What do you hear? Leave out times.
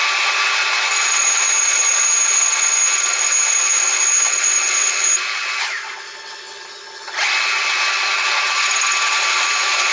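Power tool fitted with a 14 mm end mill, running with a steady high whine as it cuts away the crimped rim that holds the cap on a steel anti-roll bar link, with the lathe turning the part in reverse.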